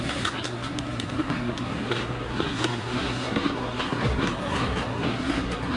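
Two people chewing crunchy watermelon cookies close to the microphone: a dense, continuous run of crackly crunches.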